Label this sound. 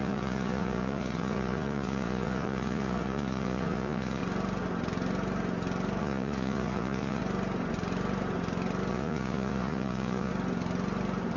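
lawnmower engine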